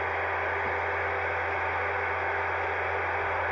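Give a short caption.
CB radio receiving a strong keyed-up carrier with no voice on it: a steady loud hiss of static with a low hum and a few faint steady tones.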